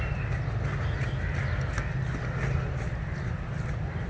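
Steady outdoor noise picked up by a phone's microphone while the person holding it walks, dominated by a low rumble of wind and handling noise, with faint scattered ticks.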